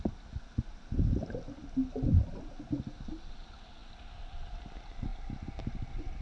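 Muffled underwater rumbling and gurgling heard through a submerged microphone in a biofloc fish tank, with irregular low thuds and bumps, a cluster of them about one to two seconds in.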